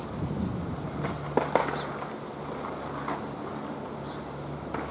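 Outdoor city ambience by a construction site: a steady low rumble with an on-and-off engine-like hum, and a few sharp knocks or clanks about one and a half seconds in and again near the end.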